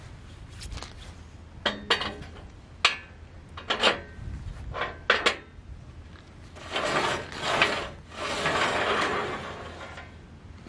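Square steel tube being handled on a steel frame: a string of sharp metal clanks as it is set down, then a rough scraping of steel on steel in a few swells as the tube is slid along the frame rails.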